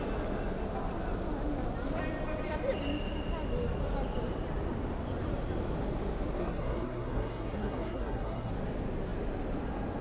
Garer Quartier, Lëtzebuerg, Luxemburg - Luxemburg, main station, hall
Inside the hall of the main station of Luxemburg. The sound of voices, rolling suitcases and the deep sound waves of trains arriving at the nearby platforms resonating in the high ceiling space.
international city soundmap - topographic field recordings and social ambiences